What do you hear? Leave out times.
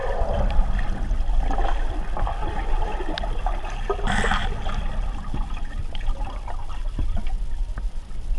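Underwater water noise picked up by a submerged camera.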